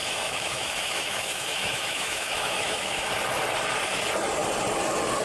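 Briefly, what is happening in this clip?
Oxy-acetylene torch flame hissing steadily while it heats copper.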